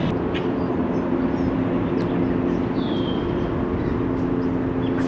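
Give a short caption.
Songbirds calling over a steady low mechanical hum.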